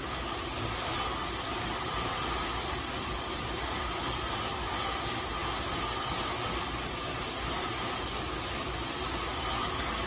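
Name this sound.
machine noise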